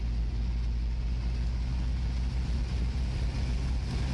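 Vehicle engine running with a steady deep drone, heard from inside the cab while driving along a dirt field track.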